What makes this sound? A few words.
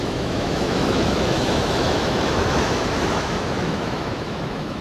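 surf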